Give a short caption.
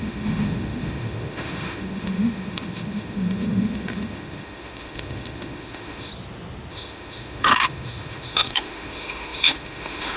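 Hammer blows on a chisel held against a copper strip on an anvil, cutting out a Thor's hammer pendant shape.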